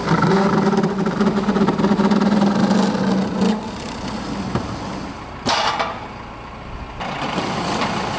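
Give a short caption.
Tractor engine running and revving up under load as it drags the heavy boiler on its timber skids across the concrete, with occasional sharp knocks and clunks.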